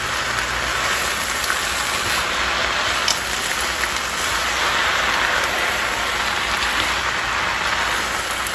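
Egg noodles and vegetables sizzling steadily in a stir-fry pan as they are tossed with wooden chopsticks, with a few light clicks.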